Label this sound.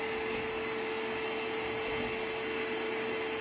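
miter saw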